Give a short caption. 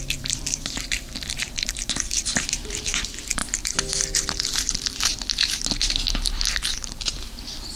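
Cat licking and lapping liquid treat from a squeeze tube held against a binaural microphone: a dense run of quick wet clicks of tongue and mouth, with the plastic tube crinkling.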